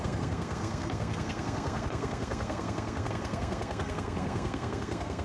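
Helicopter hovering close overhead: a loud, steady, rapid rotor chop.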